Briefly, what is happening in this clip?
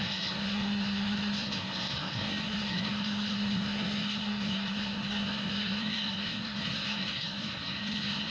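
John Deere 8345R tractor's six-cylinder diesel engine running steadily under load as it pulls a disc cultivator through stubble.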